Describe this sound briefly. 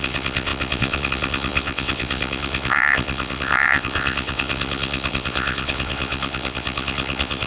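Crow cawing.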